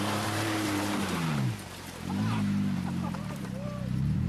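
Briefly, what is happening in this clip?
Jeep Wrangler JK engine revving up and down again and again as the 4x4 crawls up a rutted, rocky trail on open diffs.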